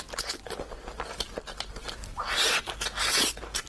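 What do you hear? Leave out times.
Close-miked eating of soft cake with a metal spoon: sticky, wet chewing and lip smacking heard as quick clicks.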